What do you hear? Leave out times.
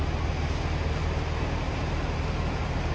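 A train's engine runs with a steady low hum under a station trainshed.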